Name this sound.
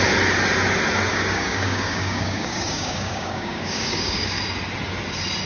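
diesel train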